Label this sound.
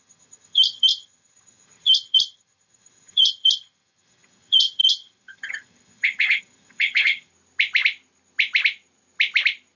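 quail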